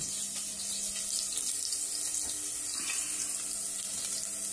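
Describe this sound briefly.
Chopped garlic dropped into hot cooking oil in a stainless steel pot: the sizzle starts suddenly and goes on steadily as the garlic is stirred.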